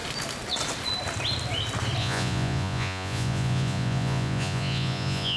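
Long-tailed macaque biting and chewing kernels off a corn cob: scattered sharp clicks and crunches. Short high-pitched calls that step down in pitch come through several times, and a low steady hum sets in about one and a half seconds in.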